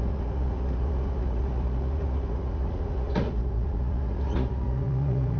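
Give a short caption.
Bobcat T650 compact track loader's diesel engine running steadily, heard from inside the operator's cab.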